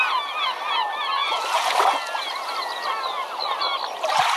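A flock of birds calling, many short overlapping calls.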